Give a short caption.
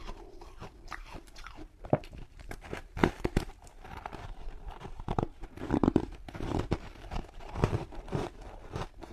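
Passion-fruit ice foam being bitten and chewed: a continuous run of crisp, crackly crunches as the frozen foam breaks up in the mouth.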